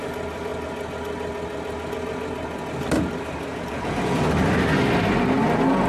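1936 Hudson Terraplane's flathead six idling steadily, heard from inside the cabin. A single sharp click comes about three seconds in. The engine then grows louder, its note rising steadily as the car accelerates away from a stop.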